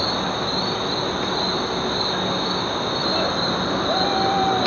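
Night crickets chirping steadily in a high, unbroken band, with a faint drawn-out call about four seconds in.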